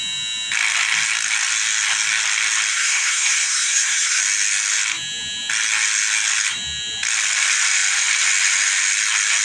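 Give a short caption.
Small handheld electric motor tool buzzing with a rattle, its bit working against metal; it stops and starts again several times.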